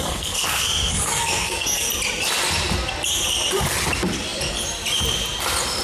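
Badminton rally on a wooden hall floor: racquets striking the shuttlecock, shoes squeaking and feet thudding as the players lunge and jump, ringing in a large hall.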